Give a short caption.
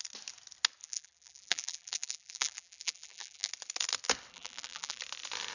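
Hinge wood of a felled poplar cracking and tearing as the hinge fails: a long run of sharp snaps and splintering cracks.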